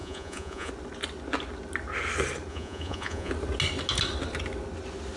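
A person eating vegetable soup from a wooden spoon: chewing and a slurp about one and a half seconds in, with a few sharp clicks, the loudest two close together about three and a half seconds in.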